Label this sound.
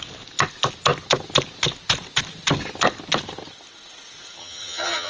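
knife chopping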